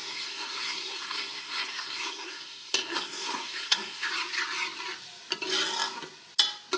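Ginger-garlic paste sizzling as it fries in hot ghee in a cooking pot while it is stirred, with several sharp knocks of the spoon against the pot, two close together near the end.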